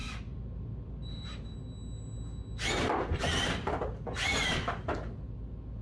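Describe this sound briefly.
Cordless drill run in several short bursts with its bit snagged in a duct-taped flannel jacket.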